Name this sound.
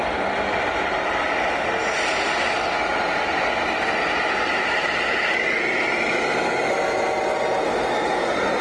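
vehicle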